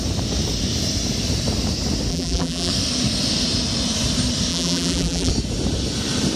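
Convair 580's two Allison turboprop engines running with propellers turning: a loud, steady propeller and engine sound with a high turbine hiss that grows stronger for a few seconds in the middle.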